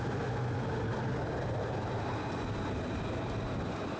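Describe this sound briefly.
Alstom Citadis 403 tram passing close by: a steady rumble of wheels on rail.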